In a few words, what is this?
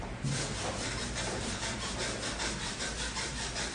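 chalkboard eraser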